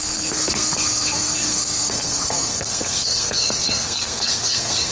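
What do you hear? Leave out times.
Insect chorus.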